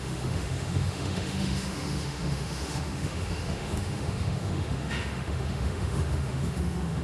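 Steady low rumble of road traffic and engines, with a brief high-pitched toot about four and a half seconds in.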